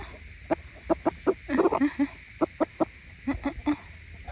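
Chickens clucking: one drawn-out call that rises and then falls in pitch at the start, then a run of short, separate clucks.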